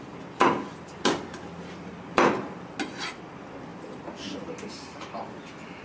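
Large kitchen knife chopping cooked chicken on a round wooden chopping board: about half a dozen sharp, irregular knocks, the loudest about two and a half seconds in, thinning out in the second half.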